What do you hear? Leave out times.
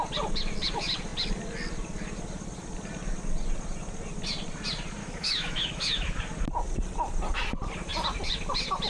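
Birds calling.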